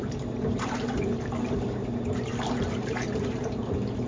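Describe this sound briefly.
Maytag wringer washer agitating a load: soapy water sloshing and churning around the agitator, over a steady hum of the machine's drive.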